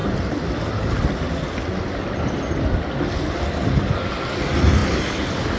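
Wind rumbling on the phone's microphone over the steady wash of sea water against the rocks of a breakwater.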